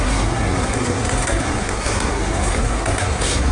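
Scissors snipping through a sheet of stiffened fabric, a series of faint, short clicks as a thin edge strip is cut off.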